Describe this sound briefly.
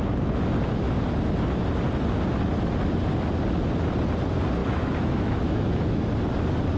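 Steady, loud rush of airflow over the microphone of a camera mounted outside the cockpit of an engineless Schweizer 1-23 sailplane in gliding flight.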